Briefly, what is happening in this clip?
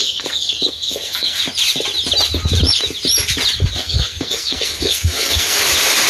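A brood of day-old Noiler broiler chicks peeping continuously in short, high chirps, with a few dull knocks from handling scattered through.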